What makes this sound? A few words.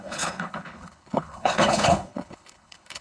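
spoon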